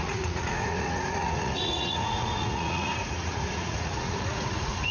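Steady engine rumble of street traffic mixed with a long-reach demolition excavator at work, with a brief faint high tone about two seconds in.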